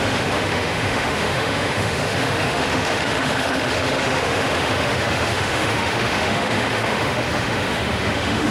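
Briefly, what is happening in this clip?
BNSF double-stack container freight train passing, with GE diesel locomotives (an ES44C4 and a C44-9W) going by and steel wheels clacking over the rail joints.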